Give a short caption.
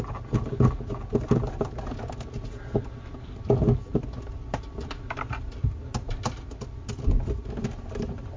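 A screwdriver tightening the set screws on a kitchen faucet's mounting nut: irregular small metal clicks and taps, a few at a time.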